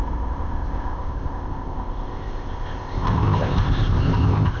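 Steady road and engine rumble of a car cruising on a freeway, picked up from inside the car, growing louder about three seconds in.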